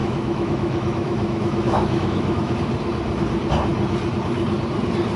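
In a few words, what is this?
machine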